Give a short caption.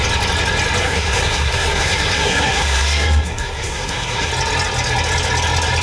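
Car engine running at low revs as the car is pulled forward.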